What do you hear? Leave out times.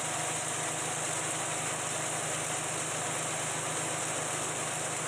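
Small 6.5 hp engine running steadily, driving a 3-in-1 feed machine set up as a grinding mill while material is fed by hand into its hopper.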